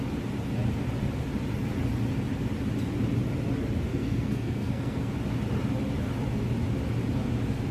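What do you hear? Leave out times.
Steady low drone inside a CTrain light-rail car standing at a station.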